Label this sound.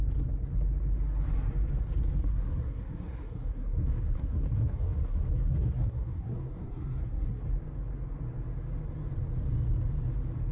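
car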